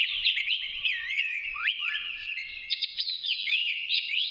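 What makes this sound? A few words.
magpie-robin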